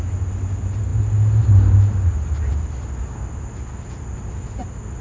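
Steady high-pitched drone of insects, under a low rumble that is loudest about two seconds in.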